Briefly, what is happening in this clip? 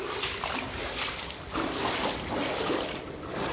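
Small woodland brook running and burbling in an uneven, fluctuating rush, with some wind rumble on the microphone.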